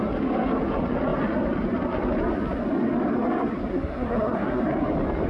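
Display aircraft flying past, a loud, steady engine noise that holds without a break.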